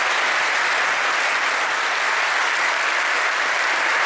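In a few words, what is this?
applause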